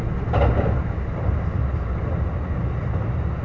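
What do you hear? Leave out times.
Kintetsu 21000 series Urban Liner Plus electric limited express running at speed, heard from on board: a steady rumble of wheels on rail.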